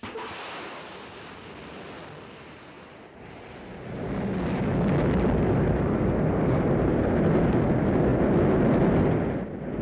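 Rocket launch roar: a sudden ignition about a third of half a second in, then a rushing rumble that swells into a loud, steady low roar about three and a half seconds in, dipping briefly about nine and a half seconds in.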